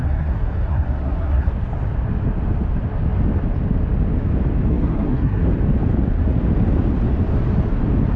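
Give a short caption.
Steady road noise of a vehicle being driven on city streets: an even, deep rumble with no breaks.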